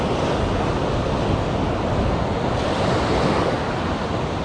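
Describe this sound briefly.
Rough Mediterranean surf breaking and washing up a sandy beach in a steady rush that swells and eases with the waves, with wind buffeting the microphone.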